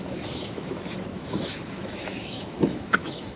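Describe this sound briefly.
Gloved hands handling and hauling in a magnet-fishing rope, with scattered short rustles and knocks over a steady outdoor noise.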